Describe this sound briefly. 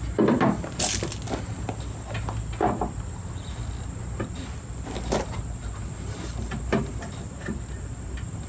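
A handful of light clicks and knocks of a plastic coolant overflow tank being handled and fitted into an engine bay.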